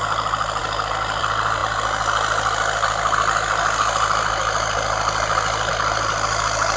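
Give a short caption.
Turbocharged, intercooled diesel engine of a Massey Ferguson 4275 tractor running steadily under load while it pulls a soil-working implement through the field, growing gradually louder as it approaches.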